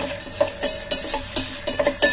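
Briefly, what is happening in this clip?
A metal spoon stirring and scraping inside the steel pot of an electric kettle, with many quick clicks and scrapes, over the steady sizzle of a chili and spice mixture frying in oil.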